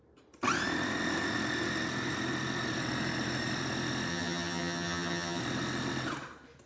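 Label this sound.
food processor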